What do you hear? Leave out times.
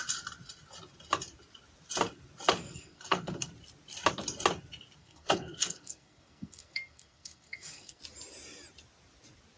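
Pet rats moving about in a wire cage with a metal pan.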